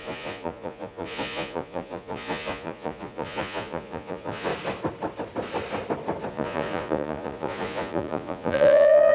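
A steam locomotive approaching under steam, its exhaust beats coming about once a second and growing louder. About nine seconds in, its steam whistle sounds one loud, steady note.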